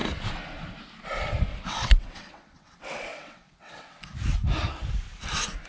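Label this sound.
breathing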